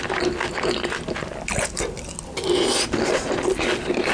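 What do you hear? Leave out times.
Close-miked eating: repeated crunchy bites and wet chewing of breaded, deep-fried food, with small mouth clicks.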